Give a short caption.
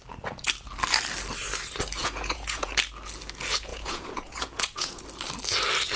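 Close-miked crunching and chewing of crispy, seasoning-dusted fried chicken, the coated crust crackling sharply with each bite in quick succession.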